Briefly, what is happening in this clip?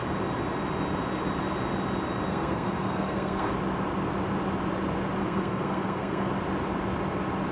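Steady electric hum and blower noise from a Rhaetian Railway electric multiple unit standing at the platform.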